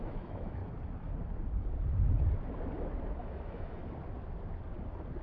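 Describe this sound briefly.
Wind buffeting the microphone over small waves lapping at the water's edge: an even wash of noise with a low rumble.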